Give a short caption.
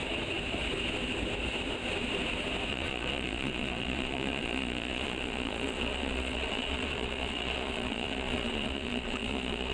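Inside the cab of an FS ALn 663 diesel railcar: the diesel engine running with a steady drone, several steady hum tones and a steady high hiss.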